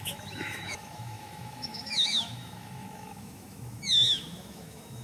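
A bird calling outdoors: a short, wavering high call, heard twice about two seconds apart, the second louder, over faint background hum.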